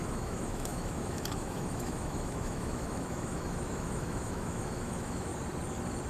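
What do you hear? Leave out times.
Steady outdoor ambience: a constant high insect chorus over a low, even rumble.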